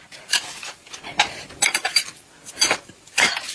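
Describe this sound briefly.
Chopsticks clicking and tapping on ceramic plates while someone eats.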